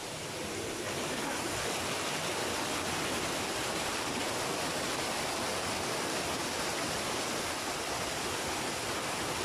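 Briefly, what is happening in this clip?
Waterfall: water sheeting and splashing down a moss-covered rock face beside a narrow cascade, a steady rush of falling water.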